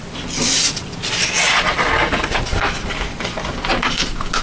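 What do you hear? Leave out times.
A sheet of graph paper being folded by hand: paper sliding, rustling and crinkling.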